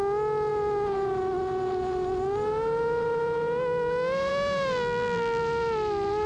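FPV quadcopter's electric motors and propellers whining with throttle, the pitch climbing gently and then easing back down near the end.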